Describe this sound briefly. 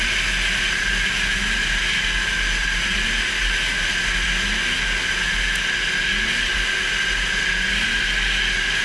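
440 super stock racing snowmobile's two-stroke engine running hard at steady high revs, heard on board with steady wind rush.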